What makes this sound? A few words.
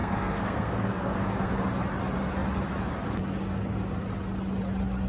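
traffic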